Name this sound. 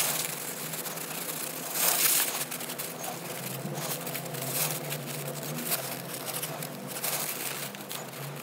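paper tissue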